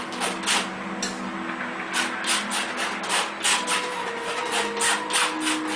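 Metal palette knife dabbing and scraping paint onto a stretched canvas: short scraping strokes in quick, uneven succession, about two or three a second.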